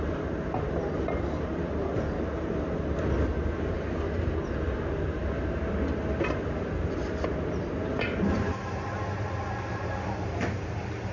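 Steady low workshop rumble with a few sharp metal clanks and knocks as a metal pattern and a steel moulding flask are handled on a sand mould. The loudest knock comes about eight seconds in.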